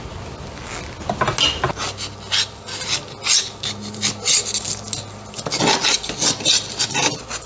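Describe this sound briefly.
Metal kebab skewers scraping against a knife blade as grilled meat chunks are pushed off onto a metal platter: a run of sharp scrapes and clinks.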